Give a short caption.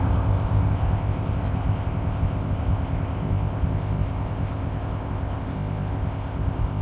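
Inside a moving marshrutka minibus: a steady low rumble of engine and tyre noise.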